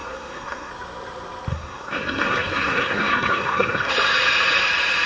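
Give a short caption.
Scuba diver breathing through an open-circuit regulator underwater.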